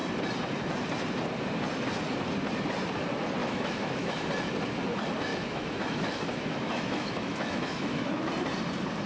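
A long train of four-axle Uacs cement silo wagons rolling past close by: a steady rumble of wheels on rail, with the clickety-clack of wheelsets over the rail joints.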